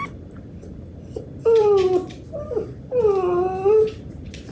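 Three drawn-out whining calls from a pet, coming over about two and a half seconds. The first falls in pitch, the second is short, and the last and longest dips and then rises.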